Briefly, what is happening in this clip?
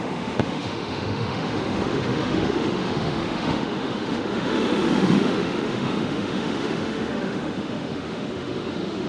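Ocean surf and wind.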